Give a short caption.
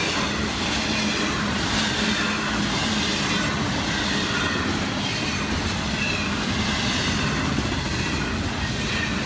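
Double-stack intermodal freight train's well cars rolling past at close range: a loud, steady noise of steel wheels on rail, with clicks repeating as the wheels cross rail joints.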